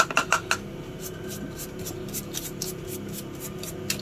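A pastry brush beating egg wash in a plastic bowl, a quick run of clicks against the bowl that stops about a second in. Then faint, soft strokes as the brush spreads the egg over raw scones.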